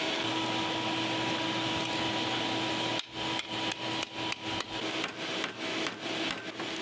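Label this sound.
forging hammer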